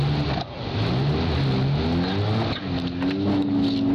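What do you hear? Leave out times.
Geo Prizm's four-cylinder engine revving hard as the car is driven through deep mud, its pitch rising and falling again and again.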